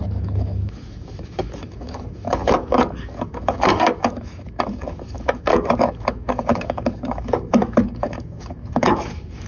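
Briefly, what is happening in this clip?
Plastic connectors and the door wiring harness of a Lexus IS 300 being worked out through a tight grommet hole, with irregular clicks, knocks and scraping.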